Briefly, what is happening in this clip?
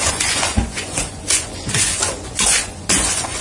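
Metal spoon stirring and scraping through a dry mix of grated bar soap and powders (borax, washing soda, baking soda) in a plastic bowl: uneven, gritty scraping and rustling strokes, a few of them louder.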